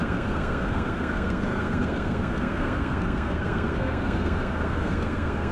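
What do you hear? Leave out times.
Sapporo Municipal Subway Namboku Line train running at speed through the tunnel on its rubber tyres, heard from inside the car: a steady, loud rumble.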